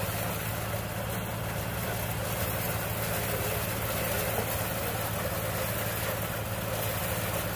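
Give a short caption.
An engine running steadily under a loud, even rushing noise.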